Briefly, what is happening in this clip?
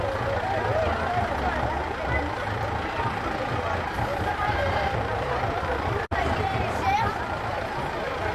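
Several children chattering at once over a steady low engine hum from the float's vehicle.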